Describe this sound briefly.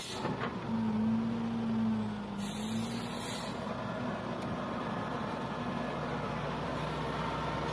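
XGMA wheel loader's diesel engine running under load, its speed rising and falling as it pushes and scoops soil.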